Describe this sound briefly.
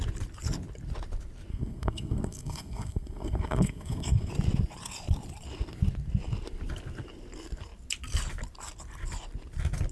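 A person biting and chewing humidifier freezer frost close to the microphone: an irregular run of crisp crunches through the whole stretch.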